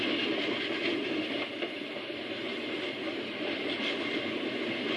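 HO scale model freight train of covered hopper cars rolling past on the track, a steady rolling rumble with faint clicks from the wheels.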